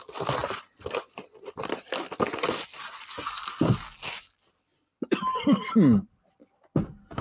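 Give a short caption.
Panini Prizm trading-card mega boxes being torn open: repeated bursts of tearing and crinkling of shrink-wrap and cardboard, in two long stretches with a quieter pause between.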